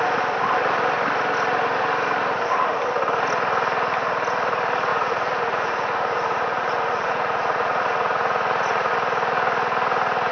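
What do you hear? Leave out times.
TVS XL100 moped's small single-cylinder engine running at a steady speed while riding, with faint insect chirping over it.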